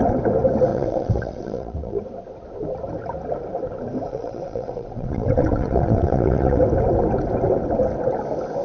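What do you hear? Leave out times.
Scuba divers breathing through regulators underwater.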